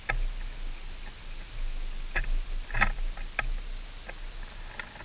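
Red-bellied woodpecker pecking at seed in a wooden feeder close to the microphone: a few irregular sharp taps, over a low rumble of wind on the microphone.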